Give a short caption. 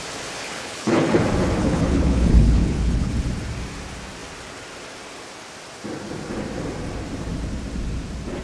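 A thunderstorm.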